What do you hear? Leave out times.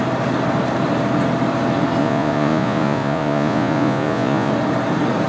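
KiHa 100 diesel railcar under way, heard from inside the cabin: a steady drone of the diesel engine mixed with wheel-on-rail running noise.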